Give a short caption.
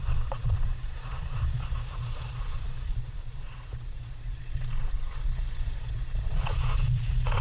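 Footsteps crunching and scraping on coarse, shelly beach sand over a steady low rumble of wind on the microphone.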